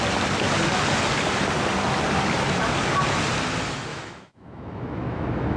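Steady, even outdoor ambience that fades out to near silence about four and a half seconds in, then a second steady ambience fades back in.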